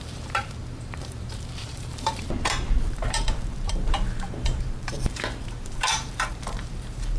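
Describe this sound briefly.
Small metal clicks, taps and scrapes from handling and assembling the parts of a pressed-steel Wyandotte toy dump truck.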